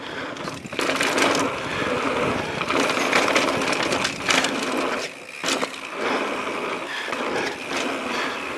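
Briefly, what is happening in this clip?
Mountain bike rolling fast down a dirt trail: steady tyre noise on packed dirt with the clatter and knocks of the bike over bumps and rocks, dropping away briefly a few times.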